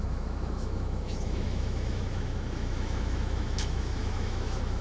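Fishing boat's engine running steadily: a low, even hum under a haze of wind and water noise.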